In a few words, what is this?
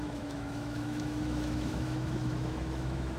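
outboard motor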